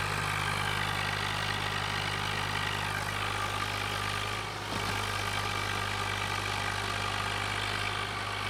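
Swaraj 735 FE tractor's three-cylinder diesel engine running steadily while hitched to a loaded sand trolley in loose soil. Its low, even note drops away near the end.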